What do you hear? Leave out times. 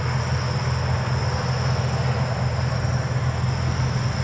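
Palesse GS12 combine harvester running steadily as it harvests, a constant low drone. Over it, crickets chirp without pause in a steady high tone.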